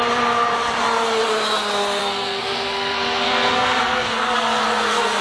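Several two-stroke racing kart engines running hard together, each engine note gliding up and down in pitch as the karts accelerate and lift through the corners.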